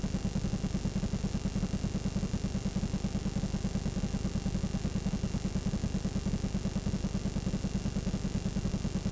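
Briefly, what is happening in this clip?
Steady low electrical buzz with a thin high whine over it: the playback noise of a blank stretch of videotape showing only snow.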